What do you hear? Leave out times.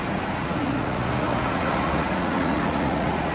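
Engine and road noise of a vehicle driving in traffic, heard from inside the cab.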